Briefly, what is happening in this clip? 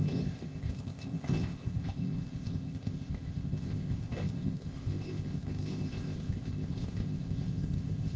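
City bus running along a street, heard from inside the cabin: a steady low engine drone with road noise and a couple of knocks.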